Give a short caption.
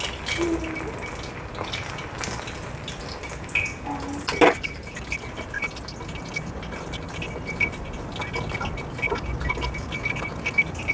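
Chicken pieces deep-frying in hot soybean oil in a karahi, just turned onto their other side.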